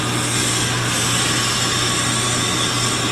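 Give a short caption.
Poreba heavy-duty engine lathe running with a steady mechanical hum from its drive and headstock gearing while the spindle speed is being set.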